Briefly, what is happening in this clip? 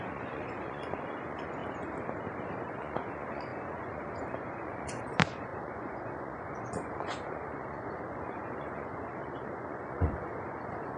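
Steady rushing of a fast-flowing mountain river, with a few light clicks.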